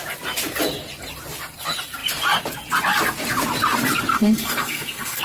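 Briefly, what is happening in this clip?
Chickens clucking in a cage.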